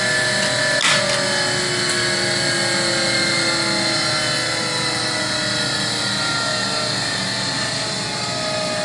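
Gyroscopic flight instruments of a Cessna 152 panel, including the electric turn coordinator, spinning down after the master switch is turned off: several faint whines slowly falling in pitch and fading. A single sharp click comes about a second in.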